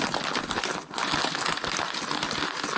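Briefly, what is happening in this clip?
Baking paper crinkling and rustling under a hand-held steam iron pushed over it in short strokes, pressing hot-melt seam-sealing tape onto a tarp.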